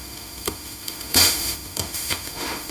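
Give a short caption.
Light plastic clicks and taps from handling a clear CD jewel case, as discs are pressed onto and lifted off the tray's centre hub.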